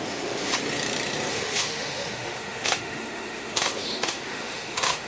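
A knife slicing along a large trevally's back on a wooden chopping block: a soft scraping with a series of short, sharp clicks, about one a second.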